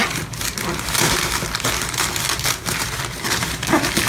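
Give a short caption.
Plastic poly-mailer bag and its packing tape crinkling and tearing as the parcel is handled and cut open with scissors, with foam padding rustling as it is pulled out. Irregular rustles with a few sharper cracks.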